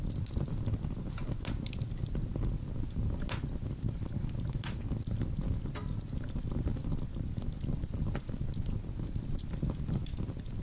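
Wood fire burning in a fireplace: a steady low rumble of flames with scattered sharp crackles and pops, the loudest about four and a half seconds in.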